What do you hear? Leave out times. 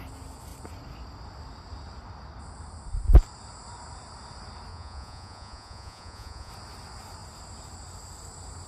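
Steady chorus of insects trilling in two high-pitched bands.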